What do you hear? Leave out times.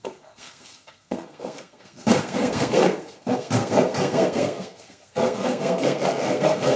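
A carved wooden piece being sanded by hand.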